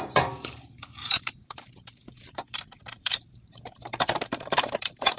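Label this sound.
metal parts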